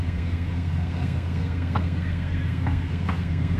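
Street traffic, with a steady low motor-vehicle engine hum that does not change, and faint voices in the background.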